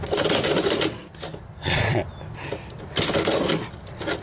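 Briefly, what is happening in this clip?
Paper envelope scraping in and out of a metal door mail slot with the flap clattering, in several short bursts, as a cat on the inside pushes the mail back out.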